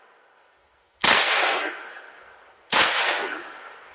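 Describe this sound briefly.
Glock 43X 9mm pistol firing 115-grain coated lead round-nose rounds.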